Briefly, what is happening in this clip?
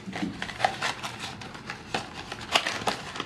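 Blind-box packaging being handled and opened.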